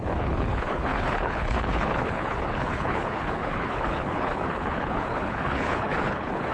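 Wind blowing across a phone's microphone: a steady, loud, rumbling rush of wind noise.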